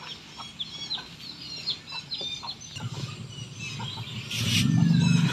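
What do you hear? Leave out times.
Birds chirping and clucking.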